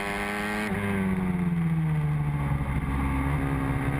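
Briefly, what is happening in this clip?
Honda NSF150R racing motorcycle's engine, recorded onboard, pulling away and accelerating hard. The revs climb and drop sharply at each upshift through the gears, hold high along a straight, fall away for a corner and climb again. Wind rushes over the microphone throughout.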